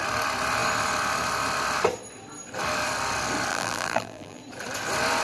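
Industrial picot (pico) sewing machine stitching a wide picot edge in three short runs with brief pauses between them. Each of the first two runs ends with a sharp click as the machine stops.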